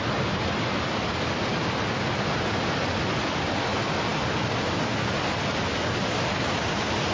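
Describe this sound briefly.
Steady, even rush of falling water from the Twin Falls waterfall nearby.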